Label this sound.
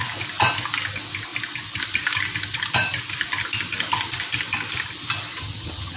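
fork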